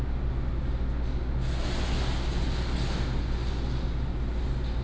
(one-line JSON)
{"title": "Zhunan Station, 苗栗縣竹南鎮 - At the station platform", "date": "2017-01-18 08:57:00", "description": "At the station platform, The train passes by", "latitude": "24.69", "longitude": "120.88", "altitude": "8", "timezone": "Asia/Taipei"}